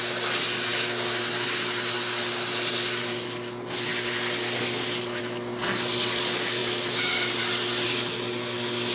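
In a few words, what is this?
sanding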